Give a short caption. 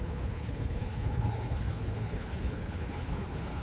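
Diesel-hauled freight train rolling past: a steady low locomotive engine rumble.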